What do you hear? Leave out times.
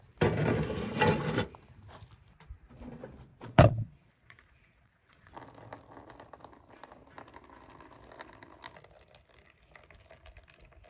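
Handling sounds.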